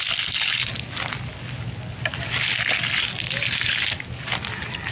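Water sloshing and pouring from a watering can onto tomato plants, in two short spells: one at the start and one near the middle. A thin steady high tone runs behind it.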